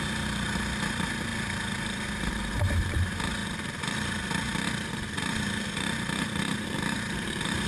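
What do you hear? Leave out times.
Racing go-kart engine running at speed, heard from the kart itself.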